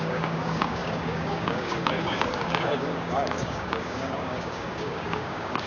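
Outdoor tennis court ambience: indistinct distant voices with scattered sharp taps, the kind made by tennis balls bouncing and being hit. A steady low hum runs under the first half and fades out a little over halfway through.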